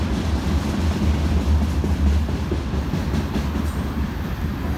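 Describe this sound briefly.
Freight train wagons rolling past on the rails.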